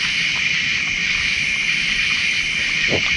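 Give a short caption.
Night insect chorus: a steady high-pitched buzzing of crickets.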